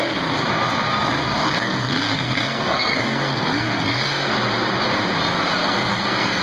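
Monster truck's supercharged V8 engine revving up and down several times as it drives over the dirt, heard over dense arena noise.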